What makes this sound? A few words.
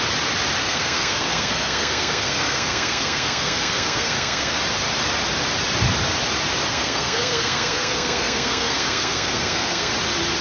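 waterfall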